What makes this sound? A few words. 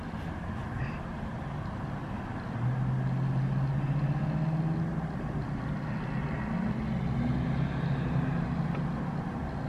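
car engine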